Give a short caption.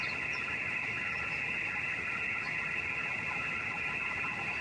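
Receiver audio from an Icom transceiver's speaker listening to the QO-100 satellite's FT8 segment: hiss cut off at the top of the passband, with several faint steady tones from FT8 signals.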